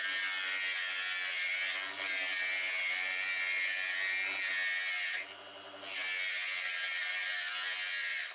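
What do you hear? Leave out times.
Mini wood lathe with a small 24 V DC motor running steadily with a hum, while a hand wood chisel cuts the spinning wooden workpiece with a scraping hiss. The cutting noise stops and starts several times as the chisel is lifted and set back on the wood.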